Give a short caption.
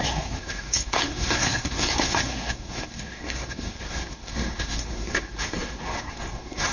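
Scissors snipping thin card, with the card rustling and tapping as it is handled.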